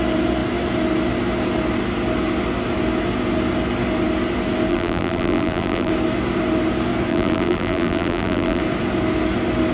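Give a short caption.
A 100W laser cutter running as it cuts MDF: a steady machine hum with several held low tones over a whirring noise.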